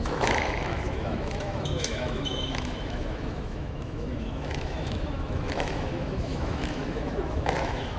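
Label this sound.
squash ball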